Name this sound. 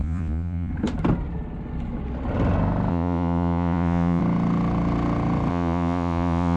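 outboard motor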